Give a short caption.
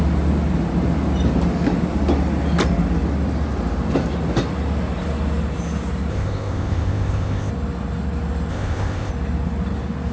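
Long Island Rail Road push-pull train, hauled by a DM30AC locomotive, pulling away from the platform.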